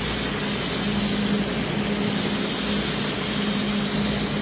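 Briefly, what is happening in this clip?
Compressed-air spray gun hissing steadily as it sprays paint, over a steady low hum.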